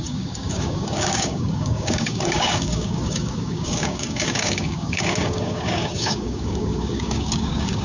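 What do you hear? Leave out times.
Radio-controlled Redcat Gen7 rock crawler clambering over boulders.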